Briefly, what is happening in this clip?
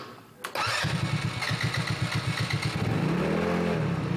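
Two-seat off-road go-kart's engine being cranked with its key starter.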